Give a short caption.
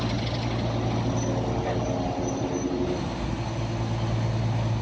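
Diesel locomotives, including Class 33 No. 33063, moving slowly past in a train.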